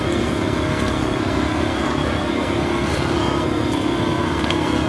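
Steady motor hum at a constant pitch and level, with a low rumble beneath it.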